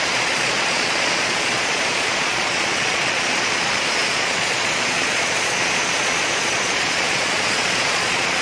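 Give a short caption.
Portable engine-driven air compressor running.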